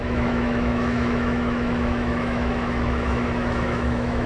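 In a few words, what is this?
exhaust fan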